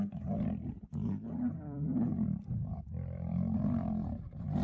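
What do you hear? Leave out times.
Big cats roaring during a fight.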